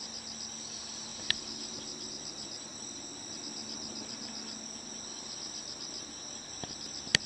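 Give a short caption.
Insects chirping steadily in a high, pulsing trill, under sharp pops from distant fireworks bursting.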